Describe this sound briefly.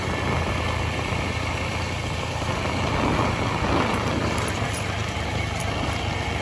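Steady low rumble of a running motor vehicle, continuous and unbroken.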